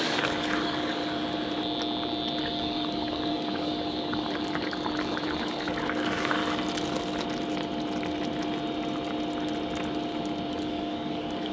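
Frying pan of oil-fried chicken breast and eggplant sizzling and bubbling as grated daikon seasoned with mentsuyu is poured in and simmers, with many small crackles.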